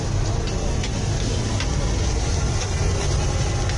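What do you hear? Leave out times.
Busy street background noise: a steady low rumble of traffic under an even hiss, with scattered light, sharp taps.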